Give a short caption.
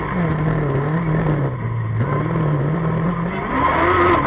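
Formula Student race car heard from on board, its engine revving up and dropping back again and again as it accelerates and brakes between the corners of a cone course.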